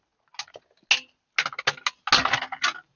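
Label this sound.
plastic toy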